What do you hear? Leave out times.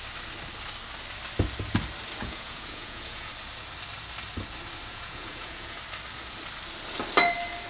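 Onions and garlic sizzling steadily in a frying pan.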